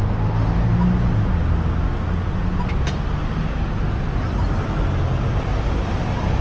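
Street traffic: a steady low engine rumble from cars in the lane, with one sharp click about three seconds in.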